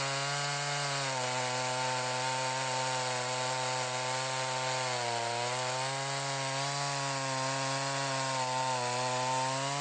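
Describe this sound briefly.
Stihl 038 Magnum chainsaw, with a freshly fitted Chinese 66.8 cc 038 Super-type engine still being run in and a stock muffler, revving up and cutting through a thick hardwood log at full throttle.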